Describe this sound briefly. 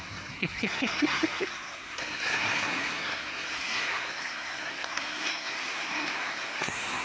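Shallow sea water lapping and wind around fishermen wading.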